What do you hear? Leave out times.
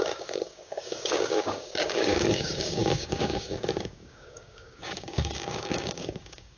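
Loose rock and gravel crunching and scraping underfoot in an irregular run of steps.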